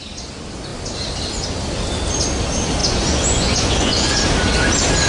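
Birds chirping over a low outdoor rumble, fading in steadily from near silence.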